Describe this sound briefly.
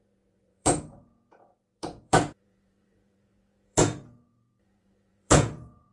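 A few sharp knocks.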